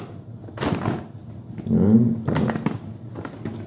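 Paper rustling and crackling as a folded printed user manual is unfolded and handled, in a few short bursts, the loudest about a second in.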